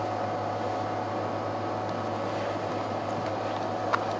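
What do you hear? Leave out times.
Steady low hum and hiss.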